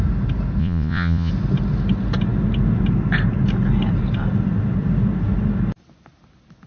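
Car cabin road noise: a steady low rumble of a moving car heard from inside, with faint light ticks and two short higher squeaks, about a half and three seconds in. It cuts in abruptly just after the start and cuts off abruptly near the end.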